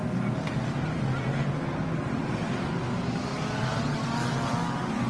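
Several banger racing cars' engines running and revving together, a loud continuous blend of engines rising and falling in pitch.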